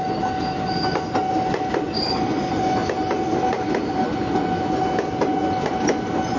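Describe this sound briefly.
A JR 205 series electric commuter train passes close by, its wheels clicking over the rail joints.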